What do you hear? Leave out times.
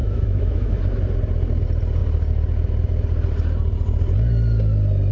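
Kawasaki Ninja 1000SX's inline-four engine running at low revs as the bike rolls slowly.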